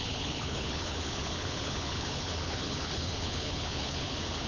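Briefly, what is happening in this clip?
Robinson R44 Raven helicopter in cruising flight, heard from inside the cabin: the rotors and piston engine make a steady loud drone under a rushing airflow hiss.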